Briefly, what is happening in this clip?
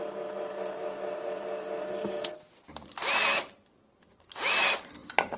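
Bench drill press motor running steadily while drilling a hole in a small metal bracket.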